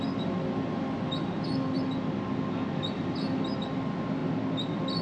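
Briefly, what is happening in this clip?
Steady low mechanical hum.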